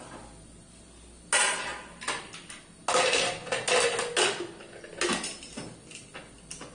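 Aluminium pressure cooker lid clanking onto the pot, then clattering and scraping metal on metal as it is fitted and turned to lock against the rim, with a final clack a little after five seconds.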